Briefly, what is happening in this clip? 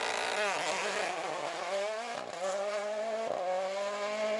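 Citroën DS3 WRC rally cars at full attack: the engine's revs climb hard through each gear, drop on the lift and downshift into corners, and pick up again, over several passes with abrupt changes between them.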